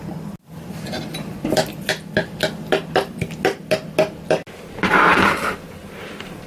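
A metal spoon clinking against a small ceramic bowl about three times a second while stirring a mayonnaise-and-yogurt sauce, followed about five seconds in by a short burst of noise.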